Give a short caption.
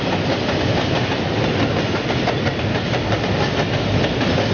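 Freight train of tank wagons rolling past close by, wheels clattering steadily over the rail joints.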